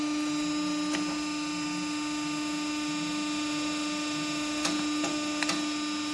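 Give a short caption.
A hydraulic hose crimping machine's power unit running with a steady, even hum, with a few faint clicks from its controls or parts being handled.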